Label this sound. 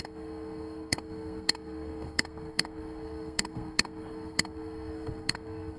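computer mouse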